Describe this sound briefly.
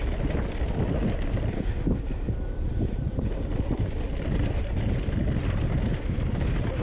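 Wind buffeting the microphone of a camera riding along on a mountain bike, a steady deep rumble, with frequent small clicks and rattles from the bike over rough ground.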